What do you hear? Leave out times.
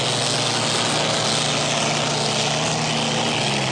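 Vintage racing hydroplanes' Allison V-12 aircraft engines running hard at speed: a loud, steady, deep engine drone under the hiss of spray.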